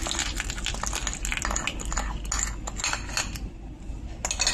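Salad dressing being poured from a small bowl over chopped vegetables in a glass mixing bowl: a soft, crackly spatter with scattered sharp clinks of dishware. The loudest clinks are single strikes in the second half and a quick cluster near the end.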